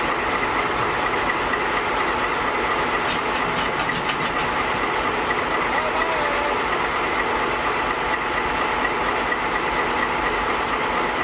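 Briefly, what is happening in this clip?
Diesel locomotive's engine running steadily close by.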